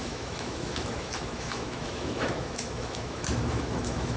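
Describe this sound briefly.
A wallaby crunching on food held in its forepaws: irregular sharp clicks over a steady hiss.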